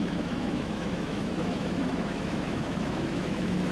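Steady rushing noise of water, even and unbroken.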